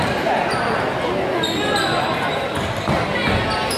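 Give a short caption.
Basketball game sound in a gymnasium: a ball dribbled on the hardwood court with repeated bounces, under continuous chatter and calls from the crowd and players, echoing in the hall.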